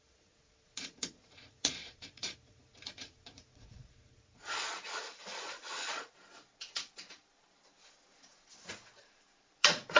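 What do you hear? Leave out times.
Homemade MDF rail stops scraping as they slide along an aluminium tracksaw guide rail, with small clicks of a washer and wing nut being fitted on their bolt. The sound comes in a handful of short scrapes and clicks, with quiet gaps between them.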